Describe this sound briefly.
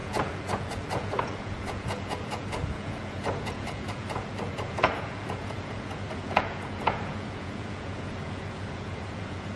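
Kitchen knife finely chopping culantro leaves on a wooden cutting board.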